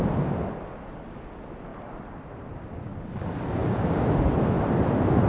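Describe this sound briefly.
Sea surf breaking on a rocky shore.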